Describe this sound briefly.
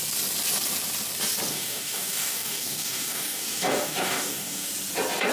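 Meat sizzling on a gas grill over open flame: a steady hiss, with scattered short clicks and knocks.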